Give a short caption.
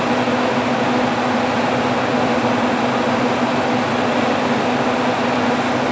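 Steady whirring noise with a constant low hum, as from a running fan.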